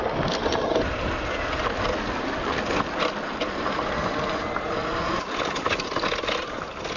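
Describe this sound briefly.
Riding noise from a Fatboy Scrambler electric motorbike on a trail: wind buffeting the microphone and tyre rumble, with a faint steady whine and occasional bumps.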